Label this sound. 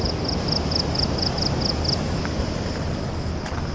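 insect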